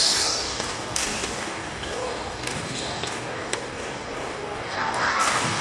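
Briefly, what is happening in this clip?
Badminton shoes thudding and squeaking on a wooden court floor during quick footwork: a series of sharp steps with a few short squeaks.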